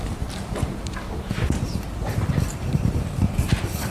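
Scattered soft thumps and knocks with one sharper click a little before the middle: a roving hand microphone being carried up through the lecture theatre and handled as it is passed to a questioner.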